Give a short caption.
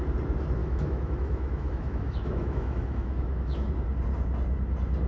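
Freight train cars rolling past on the rails, a steady rumble with the clicking of wheels over rail joints.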